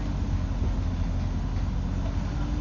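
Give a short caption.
ADL Enviro350H bus engine running under way, heard from inside the saloon, its pitch rising and falling with road speed; the uploader calls it an unhealthy engine.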